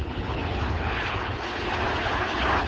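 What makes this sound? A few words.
jet airliner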